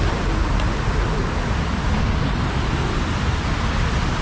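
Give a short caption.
Steady outdoor rushing noise with a low rumble underneath and no distinct events.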